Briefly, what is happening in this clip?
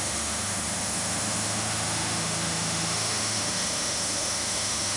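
Wood-Mizer LT15 bandsaw sawmill running under load: its engine drones steadily while the band blade cuts through a log with a constant hiss.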